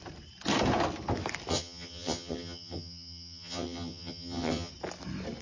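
Wooden pine target boards being handled and knocked against each other: a loud wooden clatter just under a second in, then scattered knocks and scrapes.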